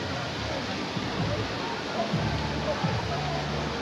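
Steady rush of running and splashing water from a water-park splash pad's fountains and jets, with faint voices of people in the background.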